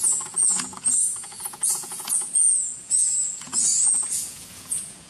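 A baby macaque screaming: a rapid run of very high-pitched squeals, each rising and falling, repeated over and over with short gaps.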